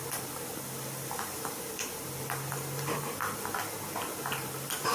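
Baby monkey's mouth smacking and sucking on a man's bare chest: soft, irregular wet clicks, a few a second, with a louder cluster near the end.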